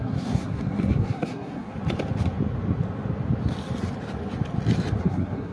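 Cardboard firework box being handled and its flap opened, with short scraping and rustling sounds several times over a steady low rumble.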